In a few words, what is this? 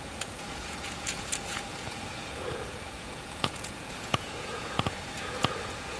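ambience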